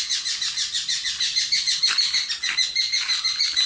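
Wild bird calling outdoors: a fast, continuous run of high chirps, about seven a second, over a steady high-pitched tone.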